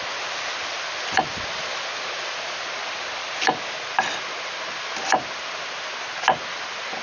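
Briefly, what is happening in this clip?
Chef's knife chopping shallots.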